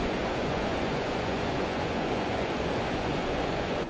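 Water rushing steadily over a low river weir, a dense even roar that drops away suddenly near the end.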